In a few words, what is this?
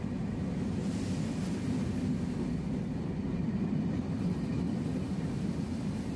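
train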